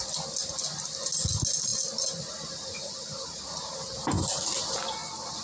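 Steel kitchenware clinking and scraping as a steel bowl of ground paste is handled over a clay cooking pot: a quick run of small metallic clinks in the first two seconds, then a single sharper knock a little after four seconds.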